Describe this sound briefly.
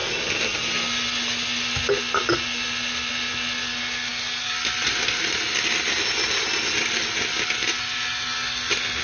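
Lido 3 hand coffee grinder driven by a Tacklife cordless screwdriver motor, its burrs grinding coffee beans with a steady gritty whirr.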